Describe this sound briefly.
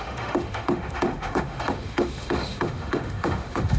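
Brick hammer striking a clay brick held in the hand, trimming it to shape.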